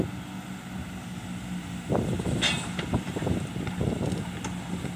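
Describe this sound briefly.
Hydraulic excavator's diesel engine running steadily.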